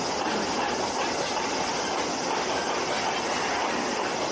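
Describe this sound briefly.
Chichibu Railway freight train of steel hopper wagons rolling past at low speed, wheels clicking over the rail joints with some wheel squeal.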